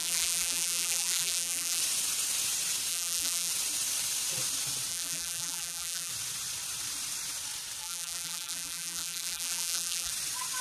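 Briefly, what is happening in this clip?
Longganisa sausages and garlic cloves sizzling steadily in hot oil in a frying pan, with a couple of faint light knocks.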